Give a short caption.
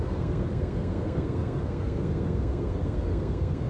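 Touchless car wash machinery running, heard from inside the car's cabin: a steady, deep rushing noise with no breaks.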